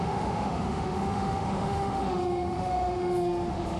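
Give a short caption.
Mercedes-Benz O405 bus from inside the cabin: a low diesel drone under the howling whine of its ZF automatic gearbox.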